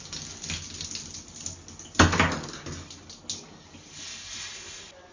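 Liquid spraying and splashing into a bathtub, in two bursts: one already running and a second starting suddenly about two seconds in. It ends in a hiss that cuts off abruptly about five seconds in.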